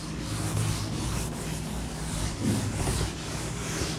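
Chalkboard being wiped with a cloth duster: repeated rubbing strokes across the board, about two or three a second, as chalk writing is erased.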